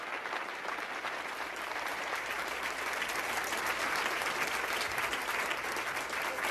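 A large audience applauding, a dense crackle of many hands clapping that grows a little louder toward the middle.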